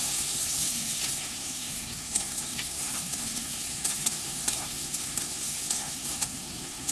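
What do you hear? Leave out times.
Sliced onions frying in oil in a kadai, sizzling steadily, with scattered clicks and scrapes of a metal spatula stirring them.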